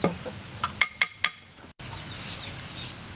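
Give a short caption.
Water sloshing and trickling as a hand swishes rice vermicelli in a bowl of water and lifts it out dripping.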